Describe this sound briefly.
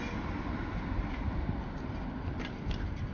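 Noise of riding a bicycle: a steady low rumble of wind buffeting the microphone and tyres rolling over paving, with a few faint ticks.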